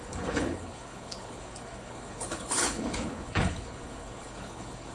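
A few short knocks and clatters of kitchen handling, the sharpest about three and a half seconds in, over a low steady background.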